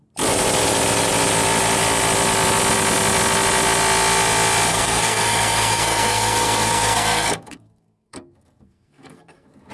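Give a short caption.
Power tool working the steel floor pan to free it from the cab mount. First comes a run of short bursts.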